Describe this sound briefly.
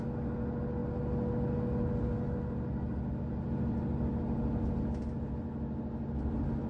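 Mercedes-Benz O530 Citaro Facelift city bus heard from inside the passenger cabin while under way: the diesel engine runs steadily with a humming tone and low rumble, its pitch holding fairly even with small rises and falls.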